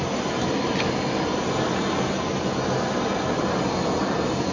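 MAPP gas hand torch burning with a steady rushing flame, played over thin steel cutouts to preheat them and drive off condensation. A faint tick about a second in.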